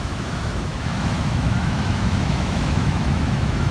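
Wind buffeting the microphone: a steady low rumble with no clear events.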